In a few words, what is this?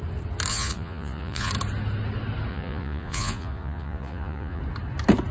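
ratchet wrench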